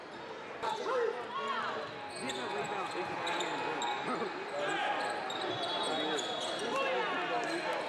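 Basketball game on a hardwood gym court: sneakers squeak in many quick rising and falling chirps and the ball bounces, with voices echoing around a large hall.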